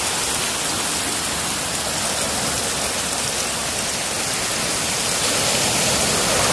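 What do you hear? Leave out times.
Steady rush of a river running over rocks and sand to the sea, mixed with ocean surf washing in, the sound swelling louder now and then.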